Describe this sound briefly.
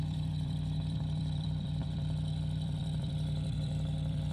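1972 Cabana motorhome's engine idling steadily, with a strong low hum.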